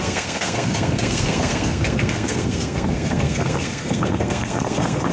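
Passenger train running along the track, heard from an open coach window: a steady rumble of wheels on rail with wind noise and quick clattering ticks. A brief pitched tone sounds just after the start.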